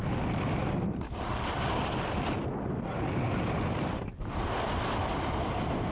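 Wind rushing over the camera microphone, mixed with the hiss of a Telos DST 158 splitboard, ridden as a snowboard, sliding and carving across snow at speed. The noise drops briefly about a second in and again just past four seconds.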